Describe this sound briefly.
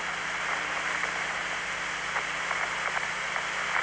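Steady radio static between air-to-ground transmissions: an even hiss cut off in the treble like the radio voice channel, with a faint low hum underneath.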